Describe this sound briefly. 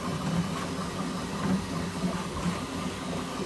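Bambu Lab X1 Carbon CoreXY 3D printer running a print: a steady fan hum with the stepper motors whirring irregularly underneath as the toolhead moves.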